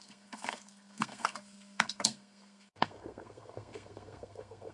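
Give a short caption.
Thick ajvar sauce simmering in a stainless steel pot: faint, irregular pops of bubbles bursting through the thick purée, with the odd click of the metal ladle against the pot.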